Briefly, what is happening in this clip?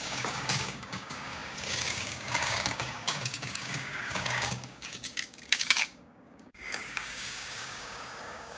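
Hands handling a cardboard-and-plastic blister pack of small toy cars: tapping, clicking, scraping and rustling on the packaging.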